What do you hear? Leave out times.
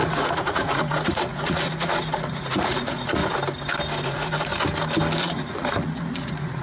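Soft, irregular clicks and taps, scattered unevenly, over a low steady hum.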